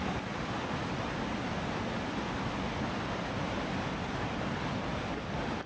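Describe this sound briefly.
Whitewater cascade of a mountain creek rushing loudly and steadily over boulders.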